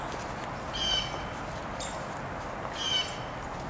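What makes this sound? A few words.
bird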